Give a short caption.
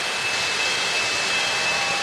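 O-gauge three-rail model trains running, with a steady rumble of wheels on metal track and the hum of their motors.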